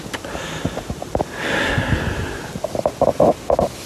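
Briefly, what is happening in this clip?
Soft breathing close to the microphone, with scattered clicks and knocks from the phone being handled.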